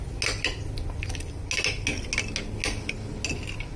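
Steel spoon clinking and scraping against a ceramic bowl while stirring a frothy yeast-and-water mixture: irregular light clinks, loudest about half a second in and again just under two seconds and three seconds in.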